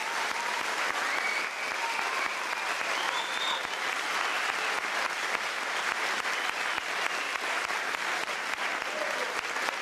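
Audience applauding after a piece, a steady dense clapping throughout, with a few voices calling out within it.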